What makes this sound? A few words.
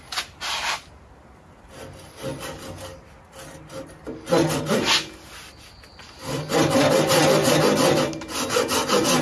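lathe and handsaw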